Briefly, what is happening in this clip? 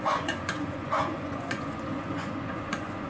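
Wooden chopsticks stirring chicken pieces in a stainless steel bowl.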